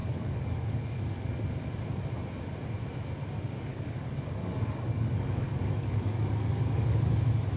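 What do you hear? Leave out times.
Cummins ISL9 inline-six turbodiesel of a 2012 NABI 40-foot transit bus, heard from on board with the bus under way, running with a steady deep drone.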